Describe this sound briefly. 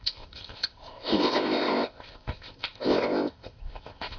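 Close-miked eating of wide noodles in spicy soup: wet chewing and smacking mouth sounds, broken several times by loud slurps of noodles.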